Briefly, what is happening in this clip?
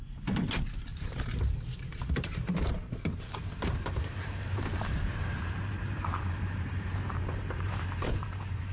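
Toyota Tundra pickup rolling slowly over a gravel forest road, heard as a low rumble from inside the cab.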